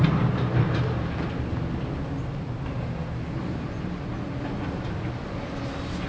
鐵線里, Magong City - Wind and Banner
Wind and Banner, At bus stop, Close to being dismantled prescription
Zoom H2n MS+XY